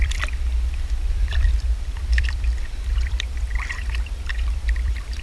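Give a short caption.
Water lapping and splashing around a camera held at the surface, with a low rumble and sharp knocks from handling.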